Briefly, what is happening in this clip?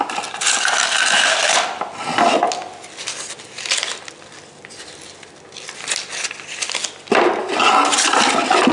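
Rummaging through a small wooden jewellery box: coins clinking and paper banknotes rustling.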